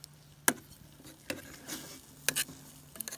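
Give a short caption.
Spoon stirring thick butter chicken in a pot on a wood-burning camp stove: irregular scrapes and sharp clinks of the spoon against the pot.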